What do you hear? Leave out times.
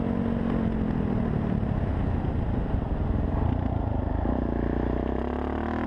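A 2000 Suzuki DRZ400S single-cylinder four-stroke dual-sport engine running at road speed.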